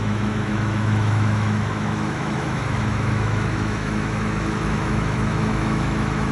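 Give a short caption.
John Deere X320 lawn tractor mowing with its rear grass bagger, the engine running at a steady pitch under load.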